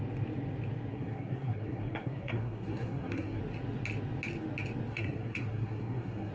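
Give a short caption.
Metal spoon stirring batter in a ceramic plate, clinking against the plate now and then.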